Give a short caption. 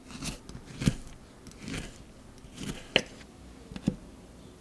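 Knife slicing through a peeled banana on a wooden cutting board.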